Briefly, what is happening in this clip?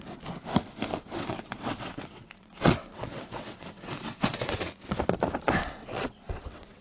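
Birch bark being peeled from a birch trunk in wide sheets.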